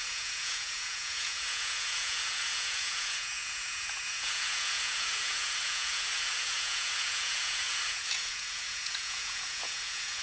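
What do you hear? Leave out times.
Steady high hiss of a benchtop soldering fume extractor's fan running, with a few short sharp clicks from the soldering work.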